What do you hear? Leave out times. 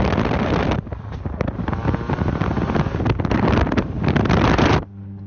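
1989 Acura Integra's four-cylinder engine running through a temporary straight pipe while driving, a steady low drone.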